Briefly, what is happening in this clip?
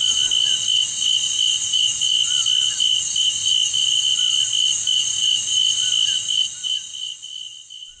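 Crickets chirping in a steady, fast-pulsing high trill, with a few faint short chirps at a lower pitch.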